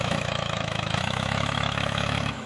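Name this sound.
tractor engine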